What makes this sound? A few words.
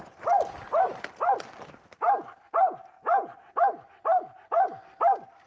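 dog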